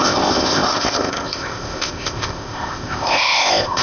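A person smoking close to the microphone: faint crackling and ticking, then a short breath out a little over three seconds in.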